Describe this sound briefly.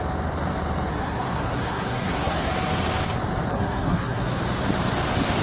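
Steady road traffic noise, mostly motorcycle engines, running and passing at a railway level crossing.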